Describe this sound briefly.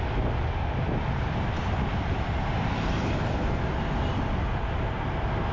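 Steady city traffic noise heard from a moving motorcycle: a continuous rumble of engines and road.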